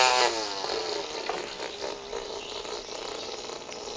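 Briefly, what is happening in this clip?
A child imitating a revving chainsaw with the voice.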